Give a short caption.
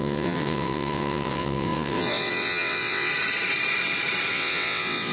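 425CNC automatic metal circular saw pipe-cutting machine running through its cycle on metal tube.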